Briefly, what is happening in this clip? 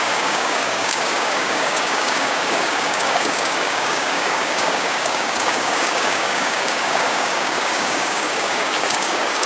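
Fast water rushing through a narrow rock channel: a steady hiss of current.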